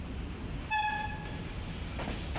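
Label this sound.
subway train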